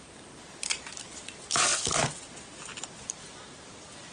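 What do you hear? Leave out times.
Scissors snipping fabric in short, irregular cuts, with fabric and paper scraps rustling as pieces are handled.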